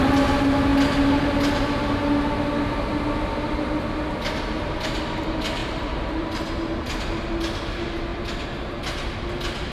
臺中火車站, Taichung City - In the station platform
In the station platform, Traffic sound, Construction sound
Taichung City, Taiwan, 22 March, 15:22